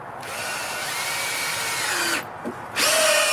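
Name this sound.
power drill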